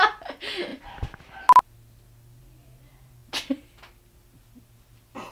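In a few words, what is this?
beep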